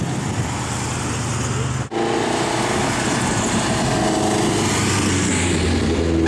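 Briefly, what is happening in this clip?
Classic Jensen cars running past, their engines changing pitch as they go.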